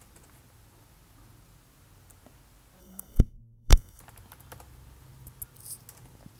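Computer keyboard typing in faint scattered keystrokes. A little past halfway come two loud, sharp clicks about half a second apart, with a moment of dead silence between them.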